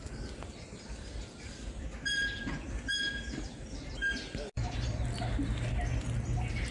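Three short, high chirps from a bird, about a second apart. After a brief dropout a steady low hum sets in, with faint regular ticks.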